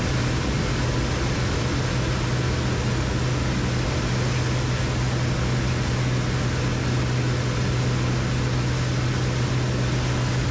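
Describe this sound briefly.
Cessna T188C Ag Husky's turbocharged six-cylinder engine and propeller running steadily at working power, with a deep, even drone and air rush heard from inside the cockpit. The aircraft is flying a spray run with a heavy load of chemical.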